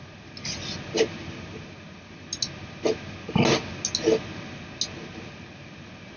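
A few faint, irregular clicks and taps, about eight in all, with the loudest one about halfway through.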